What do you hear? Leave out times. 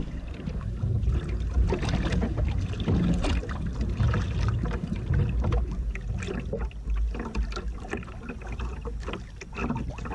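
Wind buffeting the microphone and choppy sea water slapping and rushing against a small outrigger boat's hull, with many short knocks and splashes.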